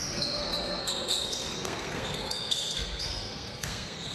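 Basketball bouncing on a hall floor, with repeated knocks, and short high squeaks typical of sneakers on the court, over the murmur of voices in a large hall.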